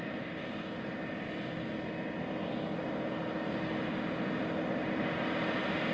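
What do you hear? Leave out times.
John Deere 9520RX tracked tractor's diesel engine running under load as it pulls a 24-row corn planter, a steady drone growing steadily louder as the tractor approaches.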